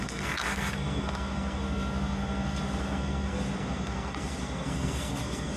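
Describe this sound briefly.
Steady low machine hum.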